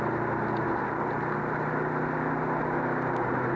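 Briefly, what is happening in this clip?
Subaru WRX's turbocharged flat-four engine running at a steady cruise with road noise, heard from inside the cabin, with scattered faint ticks.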